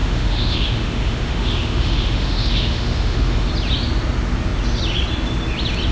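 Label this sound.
jet airliner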